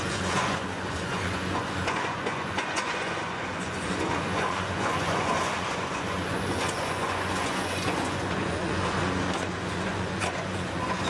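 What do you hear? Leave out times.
Demolition excavator's diesel engine running under load while its hydraulic shear crushes and cuts a steel-framed roof section, with metal creaking, crunching and short squeals.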